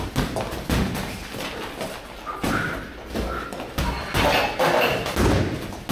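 Boxing gloves landing in close-range sparring: a run of irregular thuds as punches hit gloves, headgear and body, the hardest a little past four and a half seconds in.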